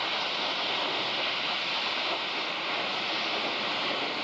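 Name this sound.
noise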